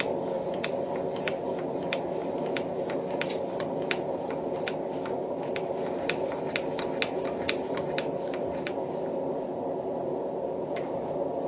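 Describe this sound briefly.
JET JMD-2S benchtop milling machine's table being traversed under a dial test indicator.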